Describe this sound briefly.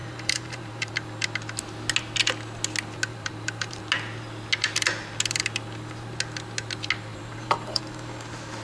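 Ratchet with a spark plug socket clicking in quick, irregular runs with short pauses as spark plugs are turned, over a steady low hum.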